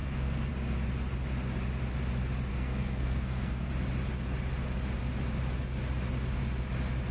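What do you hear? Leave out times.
Steady, loud drone of a light aircraft in flight, engine and rotor or propeller noise heard from inside the cabin, unchanging throughout.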